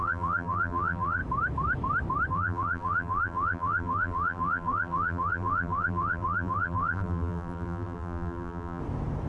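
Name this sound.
radar detector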